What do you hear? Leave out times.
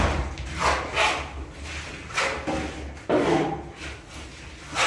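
Hand tool scraping a bare concrete ceiling in repeated rasping strokes, taking off old paint and loose plaster.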